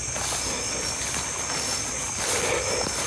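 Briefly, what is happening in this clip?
Night insects, crickets among them, chirring in a steady high-pitched chorus.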